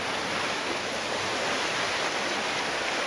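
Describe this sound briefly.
Steady, loud rushing of whitewater in a rocky forest stream running over rapids.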